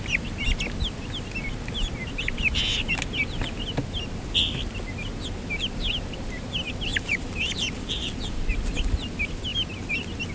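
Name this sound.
chicken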